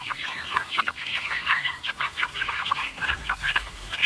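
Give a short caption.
A flock of young Red Ranger meat chickens peeping and clucking, many short high chirps overlapping without a break, as the birds crowd after a bucket of feed.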